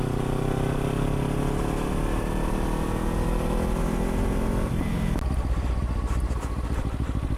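Kawasaki Ninja 300's parallel-twin engine under way, its note rising steadily as the bike accelerates for about five seconds, then dropping abruptly to a lower, pulsing note.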